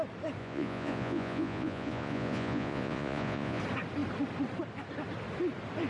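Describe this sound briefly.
Stream water rushing steadily over rocks and through a channel.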